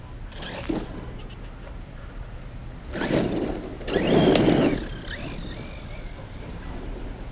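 Electric motor of a Redcat Landslide RC monster truck, over-volted on a 4S battery, whining as its tyres spin and scrabble on dirt in two short bursts of acceleration, about two and a half and four seconds in.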